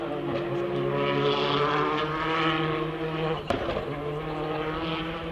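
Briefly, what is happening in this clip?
Skoda Fabia WRC rally cars' turbocharged four-cylinder engines revving hard, the pitch climbing and dropping repeatedly through gear changes as the cars accelerate and brake through the corners.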